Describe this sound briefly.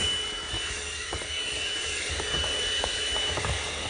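Agaro CV1077 handheld car vacuum cleaner running steadily, its motor giving a steady whine over the rush of air, with a few small ticks as bits of debris are sucked up.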